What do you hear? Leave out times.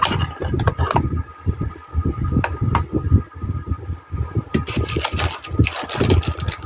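Plastic packaging bag crinkling and rustling as a black shower hose and its plastic wall bracket are handled and unwrapped, with small clicks and knocks of the parts; the crinkling swells in a few louder stretches.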